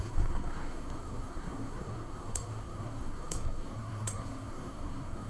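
Sparse clicks from a computer mouse and keyboard, a handful of single clicks spread over a few seconds, over a faint steady low hum.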